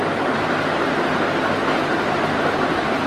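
Steady, even background hiss with no change in level and no distinct events.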